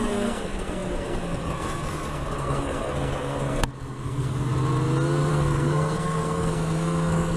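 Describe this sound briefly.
Arctic Cat snowmobile engine under way.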